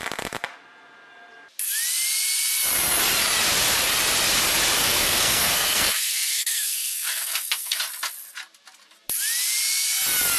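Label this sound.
angle grinder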